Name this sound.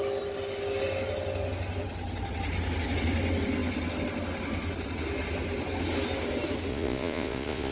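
steam train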